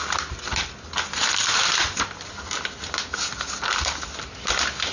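Plastic vacuum storage bag crinkling and rustling as a spool of 3D-printer filament is worked into it, with a few light knocks and clicks from the handling.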